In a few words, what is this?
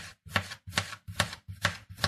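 knife chopping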